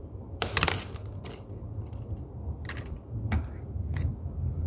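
Small clicks and taps of lab equipment being handled on a bench: a quick cluster of clicks a little under a second in, the loudest part, then a few scattered single clicks.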